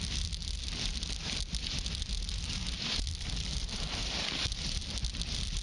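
Skis sliding down groomed snow: a continuous scraping hiss that swells and fades, over wind rumbling on the microphone.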